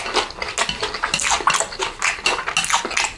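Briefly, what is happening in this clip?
Close-miked eating of Chapagetti black bean noodles and green onion kimchi: steady wet chewing and biting clicks.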